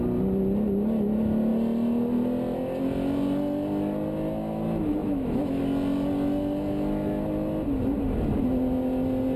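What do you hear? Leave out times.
Porsche 911 race car's 3.8-litre flat-six engine under hard acceleration, heard from inside the cockpit.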